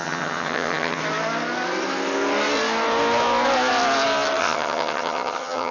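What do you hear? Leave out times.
Cars launching down a drag strip, their engines revving hard up through the gears: the pitch climbs and drops back at each gear change, over several runs cut together. There is some tyre squeal at the launches.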